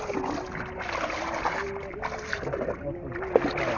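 Water sloshing and dripping as a long collapsible ring-net fish trap is hauled hand over hand out of shallow water by a wading man, with small rattles of the net and one sharp knock about three and a half seconds in. A faint steady hum that wavers in pitch runs underneath.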